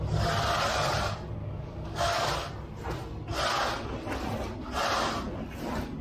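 Metal screed straightedge scraping across wet concrete in a sawing motion while the fresh slab is struck off: about five strokes, roughly a second and a half apart.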